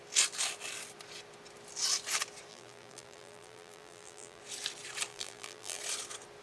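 Short bursts of rubbing and rustling, about four of them, as masking tape is peeled and handled around a freshly painted dipstick, with a faint steady hum underneath.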